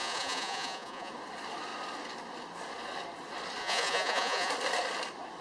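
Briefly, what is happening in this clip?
Toy radio-controlled tank driving, its small electric drive motors whirring and its tracks rattling over pavement.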